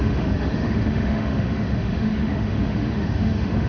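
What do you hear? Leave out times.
Lead diesel locomotive's air horn sounding for the grade crossing.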